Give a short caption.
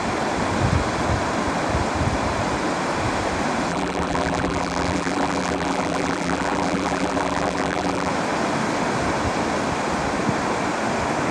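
Steady rush of a river's flowing water, an even hiss with no breaks.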